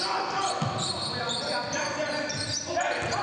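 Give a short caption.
A basketball dribbled and bouncing on a hardwood gym floor, mixed with players' voices calling out, all echoing in a large gym.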